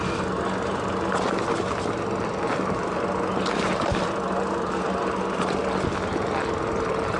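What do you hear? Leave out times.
Fat-tyre e-bike with full suspension riding up and down curbs: the knobby tyres roll on pavement under a faint steady motor whine.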